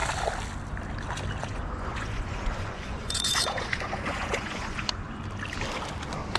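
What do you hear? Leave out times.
Steady wind and handling rumble on the camera as a hooked fish is reeled in on a spinning rod.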